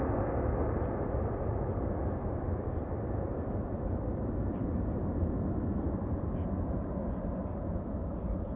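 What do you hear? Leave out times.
Engine noise from a departing Boeing 767 airliner's twin jet engines, heard from the ground as it climbs away after takeoff. It is a steady low rumble that slowly fades as the aircraft recedes, with the higher part of the sound dying away first.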